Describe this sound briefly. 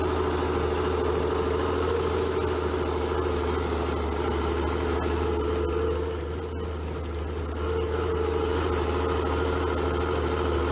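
Praga V3S truck's air-cooled Tatra six-cylinder diesel running steadily under way, heard loud and close from aboard the truck.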